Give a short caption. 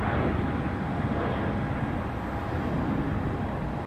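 Jet airliner engines running at taxi power.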